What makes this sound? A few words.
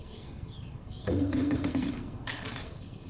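bird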